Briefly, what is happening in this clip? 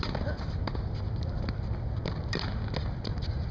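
Tennis balls struck by rackets and bouncing on a hard court during a groundstroke rally.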